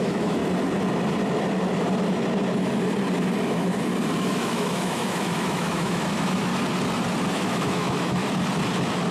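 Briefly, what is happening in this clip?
Freight train's loaded stake and flat wagons rolling past at speed: a steady, loud rumble of steel wheels on the rails.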